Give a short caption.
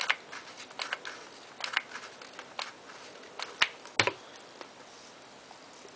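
Irregular light clicks and taps from handling a chicken wire heart, a string of flat-back pearls and a hot glue gun on a work surface.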